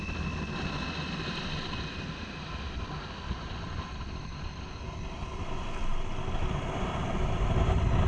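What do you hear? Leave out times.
Motorcycle running along the road, engine sound mixed with wind and road noise.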